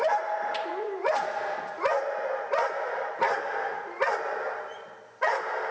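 Large dog barking aggressively from inside a car, a bark about every three-quarters of a second, with a short break about four and a half seconds in before the barking resumes.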